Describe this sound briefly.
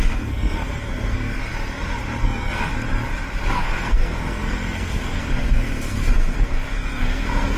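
ATV engine running as the quad is ridden along a rough woodland trail.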